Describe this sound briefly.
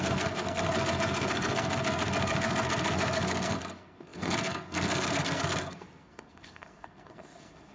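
Hightex 768-273 two-needle post-bed compound-feed industrial sewing machine stitching fabric in stop-start runs.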